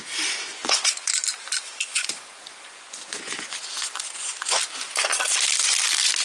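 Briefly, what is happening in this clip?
Plastic packaging being crinkled and torn by hand while a Mini Brands toy capsule is unpacked, in two long loud spells, with scattered clicks and taps of hard plastic between them.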